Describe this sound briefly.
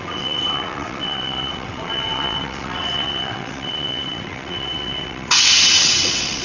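Inside an M7 railcar's restroom: six short, evenly spaced high beeps.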